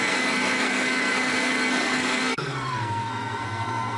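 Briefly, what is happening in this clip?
Electric stand mixer motor running with a steady whine as its whisk beats cake batter.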